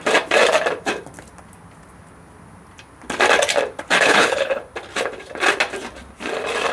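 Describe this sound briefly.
A ball knocked about, bitten and pushed across a gritty concrete floor by a Doberman puppy.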